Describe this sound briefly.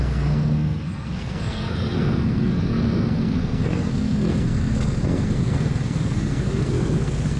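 Motorcycle engine running while riding through city traffic, its note shifting up and down with speed over steady road and wind noise.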